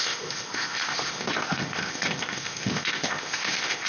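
Inline hockey play: irregular sharp clacks and knocks of sticks and the puck against sticks and the boards, with inline skate wheels rolling and scraping on asphalt, a hissing scrape at the very start.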